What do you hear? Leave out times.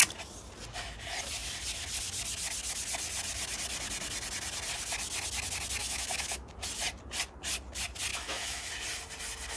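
Sandpaper rubbing against a walnut plate spinning on a wood lathe.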